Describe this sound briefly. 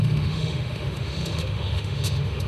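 Domestic mother cat purring steadily while nursing her newborn kittens, a low continuous rumble swelling and easing with her breathing, with a few faint ticks over it.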